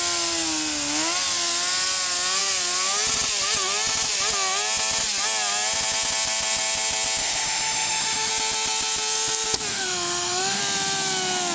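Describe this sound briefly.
Honda CBR600F2 inline-four engine held at high revs in a burnout, with the hiss of the spinning rear tyre.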